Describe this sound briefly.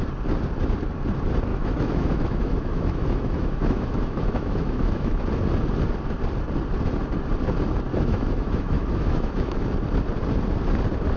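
Kawasaki Versys 650's parallel-twin engine running steadily at highway cruising speed, mixed with a constant rush of wind and road noise.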